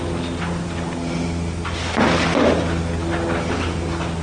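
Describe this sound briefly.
Paper towel rustling against eyeglass lenses as they are wiped, over a steady low machine hum.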